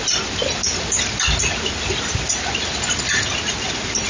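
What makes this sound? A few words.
rain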